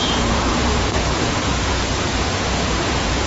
Soundscapes > Nature
AMBBird birdsong bird sing city room tone DOI FCS2
bird, outdoor